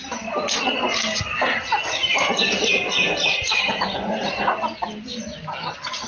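Chickens clucking, with a quick run of short calls from about one to four seconds in and scattered sharp clicks.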